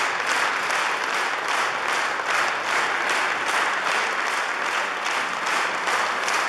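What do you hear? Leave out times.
Audience applauding steadily, a dense unbroken clatter of many hands clapping.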